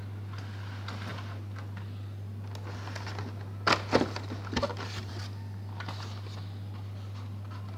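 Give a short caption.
Blister-carded Hot Wheels cars being handled and slid onto a stack in a cardboard box: plastic blisters and card stock rustling and clicking.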